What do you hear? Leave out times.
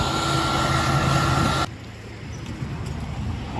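A boat engine running steadily over the water, heard as a steady hum over a noisy background.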